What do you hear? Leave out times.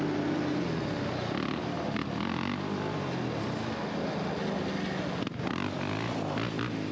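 Small two-stroke dirt bike engine revving, its pitch rising and falling repeatedly, with stretches held at a steady high pitch.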